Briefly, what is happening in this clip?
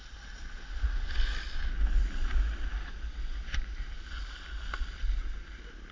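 Wind buffeting a moving camera's microphone as it slides down a snowy slope, a steady low rumble over the hiss of sliding on packed snow.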